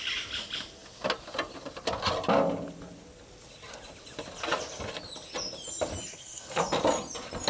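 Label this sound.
tape measure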